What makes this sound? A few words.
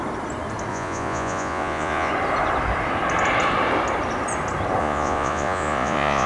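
bird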